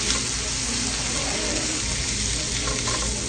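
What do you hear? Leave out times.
Steak sizzling in a stainless frying pan over a gas burner, with a few sharp clinks of a utensil against the pan.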